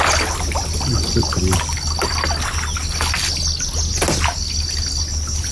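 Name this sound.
water splashing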